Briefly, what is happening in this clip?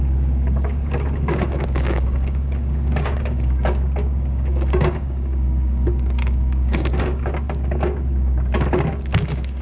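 Kubota KX121-3 compact excavator's diesel engine running steadily, with repeated cracks and snaps of wood and roots breaking as it knocks the dirt off and pulls out a blown-down pine stump.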